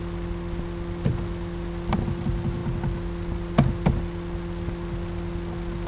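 Computer keyboard keys tapped sparsely, a few separate keystrokes with two louder clicks about three and a half seconds in, over a steady low hum.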